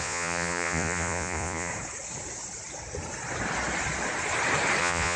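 Sea waves washing on the shore, swelling and ebbing over a few seconds, with wind on the microphone.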